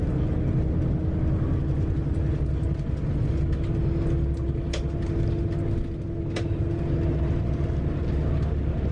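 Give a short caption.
Cabin noise inside a moving bus: a steady engine and road rumble with a steady drone that shifts slightly in pitch, and a few sharp rattling clicks.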